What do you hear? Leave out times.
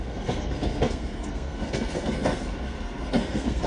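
Electric model trains running along plastic sectional track with a steady rattle of wheels over the rails.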